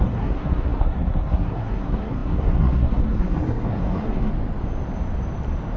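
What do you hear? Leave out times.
City traffic on a busy arterial road.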